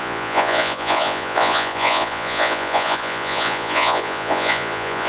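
A steel spatula scraping and stirring jowar (sorghum) grains in a dry metal kadhai, a rhythmic scrape-and-rattle of about two strokes a second that starts about half a second in. The grains are being dry-roasted.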